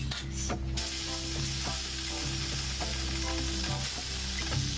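Sauce-glazed eel sizzling as it grills on a wire rack for kabayaki: a steady sizzle that sets in about a second in.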